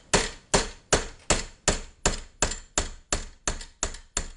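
Hammer tapping a punch to drift a sight sideways through the dovetail of a 1911 pistol slide held in a vise. About fourteen sharp metallic taps at a steady pace of roughly three a second, each with a short ring.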